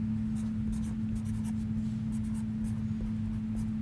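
Black marker pen writing letters on paper: a quick series of short scratchy strokes, over a steady low hum.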